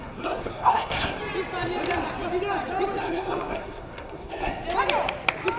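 Indistinct chatter of several voices echoing in a large sports hall, with a few sharp clicks and raised voices near the end.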